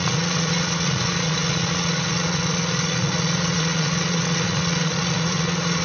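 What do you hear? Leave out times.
Stand mixer motor running steadily at medium speed, its wire whisk beating egg whites in a stainless steel bowl for meringue, a constant machine hum.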